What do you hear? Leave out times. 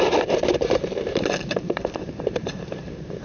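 Handling noise from a small handheld camera being carried: crackling and scraping rubs against its microphone.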